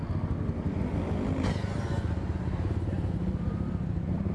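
Motor scooter engines running steadily at low speed as a small group rides through city traffic, with a short rush of hiss about one and a half seconds in. The sound cuts off suddenly at the end.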